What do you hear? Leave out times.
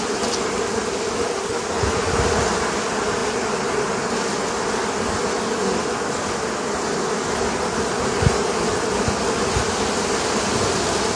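Honeybee colony humming steadily from an open hive, with a few light clicks and knocks from wooden frames and a metal comb cage being handled.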